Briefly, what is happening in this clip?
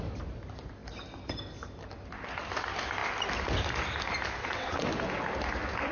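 Table tennis rally: sharp single clicks of the ball on the paddles and table.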